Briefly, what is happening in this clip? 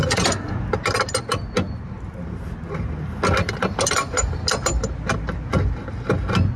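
Small brass connector pieces and metal parts clinking and clattering as they are handled and sorted, in irregular clusters of sharp metallic clicks, some with a brief ring.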